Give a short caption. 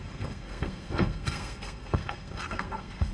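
Lunch containers being handled on a countertop: plastic lids fitted and clicked shut, containers set down and stacked, giving many sharp clicks and knocks at irregular intervals.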